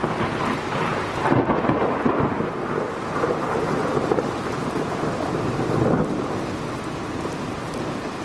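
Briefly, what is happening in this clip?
Steady rain during a thunderstorm, with rolling thunder rumbling low through the first part. A quieter lull follows.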